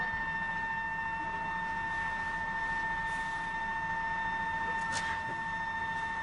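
A steady high-pitched tone holding one pitch over a low background rumble, with a sharp click about five seconds in and a fainter one near the end.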